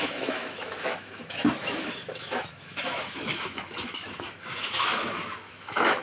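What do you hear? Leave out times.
Metal pans of wet concrete clanking and scraping as concrete is tipped into steel column formwork, with irregular knocks.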